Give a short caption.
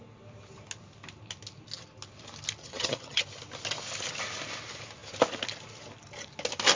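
Handling noise.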